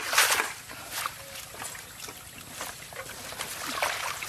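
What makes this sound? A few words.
water splashing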